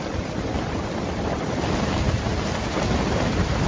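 Floodwater rushing through a street, a steady hiss of moving water, with wind buffeting the microphone in low gusts; the hiss grows fuller about two seconds in.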